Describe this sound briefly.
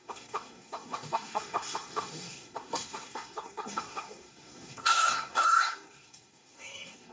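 Hens clucking and calling.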